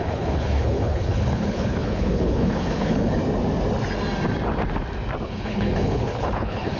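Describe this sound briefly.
Freight train rolling past at close range, a long string of cars with steel wheels clicking and clattering over the rail joints.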